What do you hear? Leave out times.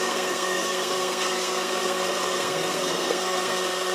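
KitchenAid stand mixer running at a steady speed, with a constant motor whine, its flat beater creaming butter, sugar, shortening and eggs into a thick pound cake batter in a metal bowl.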